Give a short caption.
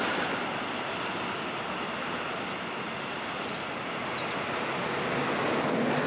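Passenger train running past on the tracks below.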